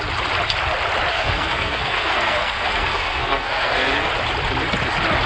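Water rushing and splashing along the hulls of a Strike 20 trimaran under sail, a steady hiss over a low rumble of wind on the microphone.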